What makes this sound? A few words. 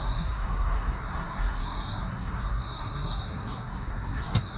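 cricket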